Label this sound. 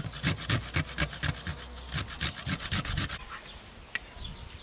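grater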